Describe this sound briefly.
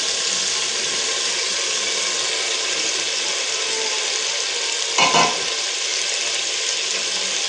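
Hot cooking oil sizzling steadily in a stainless steel pot.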